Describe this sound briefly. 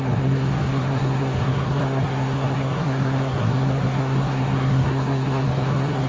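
Steady machine-shop din from CNC machining centers running, with a constant low hum under an even hiss.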